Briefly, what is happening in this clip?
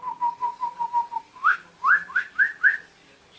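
Clear whistling.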